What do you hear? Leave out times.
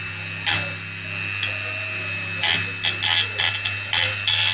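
Dremel rotary tool running with a steady high whine.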